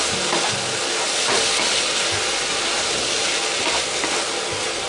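Masala-coated soya chunks sizzling as they dry-roast in a hot pan, stirred with a wooden spatula that clicks and scrapes against the pan now and then.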